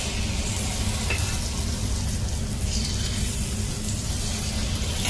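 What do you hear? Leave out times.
Luqaimat dough balls deep-frying in hot oil over a low flame in an aluminium wok: a steady sizzle, with a few faint clicks of a steel spoon as more batter is dropped in.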